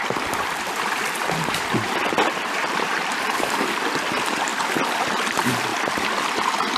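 A small creek running over rocks: a steady rushing of water, with a few faint knocks scattered through it.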